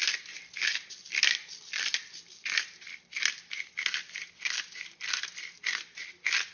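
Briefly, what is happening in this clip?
Pepper grinder being twisted by hand, cracking black peppercorns.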